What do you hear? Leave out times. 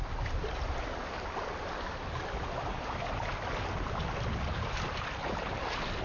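Water rushing and splashing along a canoe's hull as it runs a shallow riffle, with a few sharper splashes from double-bladed paddle strokes.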